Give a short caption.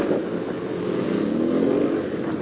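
Yamaha Serow 225WE's air-cooled single-cylinder four-stroke engine, heard from the rider's seat, revving up and dropping back again and again as it is throttled and shifted through tight turns.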